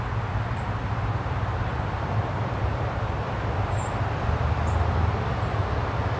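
Steady outdoor background noise with a constant low hum, and a few faint, very high chirps scattered through it, the clearest about three and a half seconds in.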